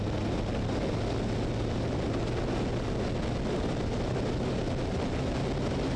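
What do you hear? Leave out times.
Honda CBR900RR Fireblade's inline-four engine pulling steadily as the bike speeds up from about 40 to 90 km/h, heard through a helmet-mounted camera microphone with loud wind rush over it.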